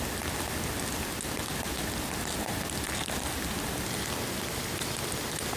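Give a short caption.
Wood campfire crackling, with irregular sharp pops and snaps over a soft hiss.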